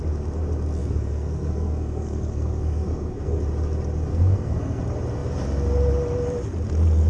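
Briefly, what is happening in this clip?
Jet ski engine running at low speed, a steady low rumble.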